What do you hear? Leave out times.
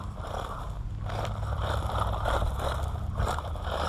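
Small electric RC truck driving over dirt, gravel and grass, its running noise coming and going, over a steady low hum.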